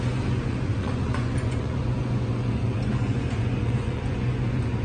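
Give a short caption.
A steady low mechanical hum with a few faint, scattered clicks.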